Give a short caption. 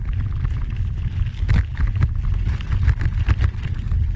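Wind rumbling on the microphone of a moving bicycle, over a dense, irregular crackle of tyres rolling on a gravel trail.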